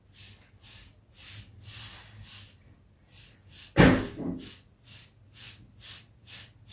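Soft hairbrush bristles swept over short wavy hair, brushing 360 waves, in a steady rhythm of about two to three short swishing strokes a second after a brief pause at the start. A single louder thump cuts in about four seconds in.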